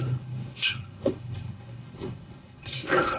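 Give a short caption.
Hand tools and metal parts clinking and tapping during suspension and steering repair work: a dozen or so sharp, irregular metallic clicks over a low background hum.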